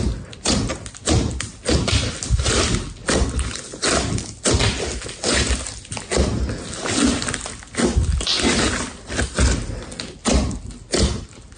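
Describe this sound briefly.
Hands squeezing, folding and stretching a large lump of glossy slime mixed with clay and glitter, giving quick irregular sticky clicks and crackles as it is worked.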